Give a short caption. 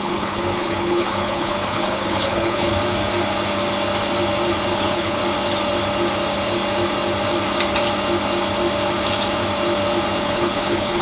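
Siemens Siwamat iQ front-loading washing machine running with its drum turning.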